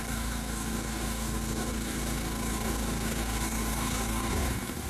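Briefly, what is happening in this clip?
Inverter generator engine running under load. An electric machine plugged into it spins up with a rising whine, is switched off and winds down with a falling whine.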